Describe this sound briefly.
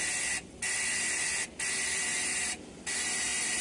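Dot-peen marking machine's stylus hammering characters into a metal vehicle data plate.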